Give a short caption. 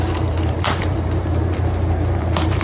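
Plastic wrap crinkling and tearing in short irregular bursts, with a few sharp clicks, as a tray-packed raw beef steak is unwrapped, over a steady low hum.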